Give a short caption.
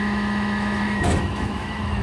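McNeilus rear-loader garbage truck working its packer: a short air hiss.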